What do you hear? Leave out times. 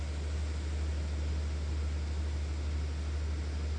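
Diesel express train standing at the platform with its engines idling: a steady, loud low hum.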